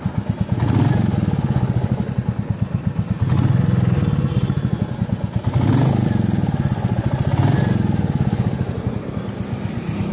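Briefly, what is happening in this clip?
Royal Enfield Classic 350 single-cylinder engine running through its stock exhaust: revved with about five short throttle blips.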